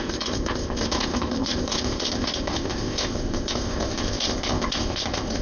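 Wire whisk beating a thick white sauce in a stainless steel saucepan, its wires clicking rapidly and unevenly against the sides of the pan, over a steady low hum.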